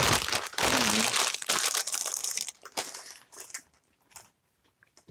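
Plastic chip bag crinkling and crackling as it is handled, for about three seconds, then only a few faint clicks.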